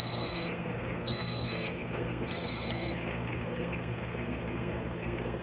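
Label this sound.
pressure cooker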